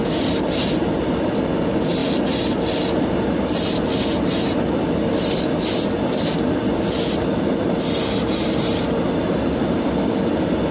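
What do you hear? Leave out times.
Airbrush spraying paint onto die-cast toy wheel hubs in repeated short bursts of hiss, over the steady running of a spray booth fan.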